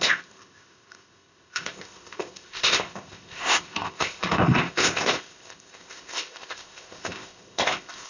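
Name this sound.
car chime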